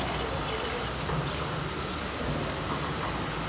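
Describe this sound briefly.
WashTec Combiwash SilverLight rollover car wash gantry working over a car: a steady machine hum under water spraying and dripping.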